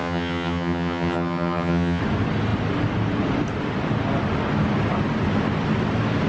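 Steady, loud background rumble with a constant low hum underneath and no distinct events.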